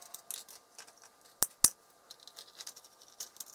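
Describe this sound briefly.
Small screwdriver turning out the screws at the rear of a metal altimeter case.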